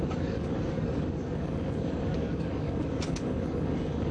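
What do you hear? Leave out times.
Steady in-flight cabin noise of an Airbus A319-112: the dense low rumble of its CFM56 turbofan engines and the airflow over the fuselage, with a constant mid-pitched hum.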